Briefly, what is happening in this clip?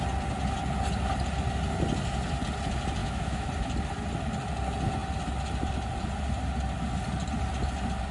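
Bulldozer's diesel engine running steadily at a constant pitch, with a few faint sharp clicks over it.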